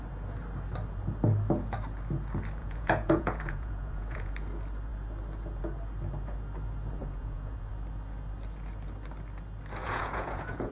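A newspaper being handled and spread out on a table: scattered crinkles and taps of paper, then a longer rustle about nine and a half seconds in as a page is turned, over a steady low hum.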